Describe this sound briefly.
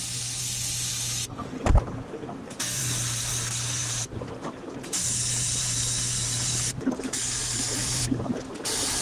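TIG welding arc on aluminum angle.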